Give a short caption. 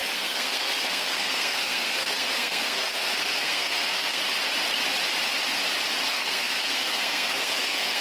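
Heavy rain pouring down steadily onto leaves and wet ground: a loud, dense, even hiss.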